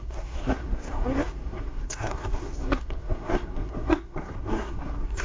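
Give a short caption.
Pressed shaved ice, coated in milk powder, bitten and chewed close to the microphone: a dense, continuous run of crisp crunches and crackles.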